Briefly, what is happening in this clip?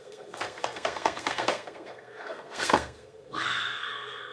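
Cardboard and plastic packaging handled as a boxed knife is opened.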